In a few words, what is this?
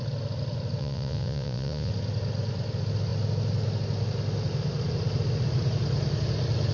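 train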